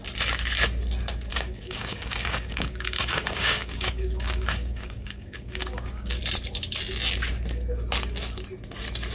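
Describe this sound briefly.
Adhesive vinyl being peeled off its backing sheet and the peeled scraps crumpled in the hand.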